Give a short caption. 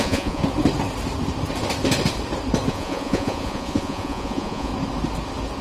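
Passenger train running along the track, heard from an open coach doorway: a steady rumble of wheels on rails.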